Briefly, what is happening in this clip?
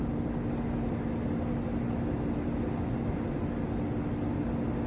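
Airbus A320 cabin noise in the climb, heard at a window seat over the wing: a steady roar of the jet engines and rushing air.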